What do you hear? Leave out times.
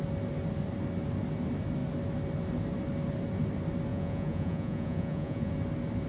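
Boeing 767 jet engines heard from inside the cabin.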